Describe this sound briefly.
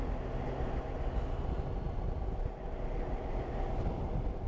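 Yamaha Tracer 9 GT's 890 cc three-cylinder engine running steadily while the bike rides along, mixed with wind rush on the helmet-mounted camera.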